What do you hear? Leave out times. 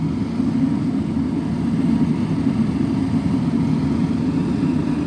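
Walk-behind street litter vacuum running loudly and steadily, its engine and suction fan working without a break.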